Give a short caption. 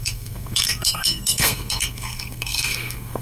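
Utensils clinking and clattering in a run of irregular light knocks.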